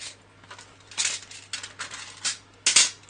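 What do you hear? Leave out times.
Tools and small parts clattering and clinking in a tray as a hand rummages through it, in irregular bursts of sharp rattles.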